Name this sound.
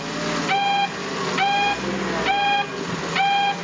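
forklift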